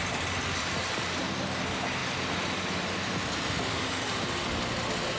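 Steady hum and hiss of distant road traffic.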